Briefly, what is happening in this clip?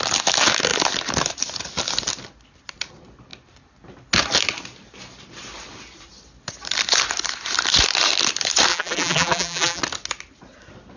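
Plastic and foil wrapping on football trading-card boxes and packs being torn open and crinkled by hand, in several bursts with quiet gaps between.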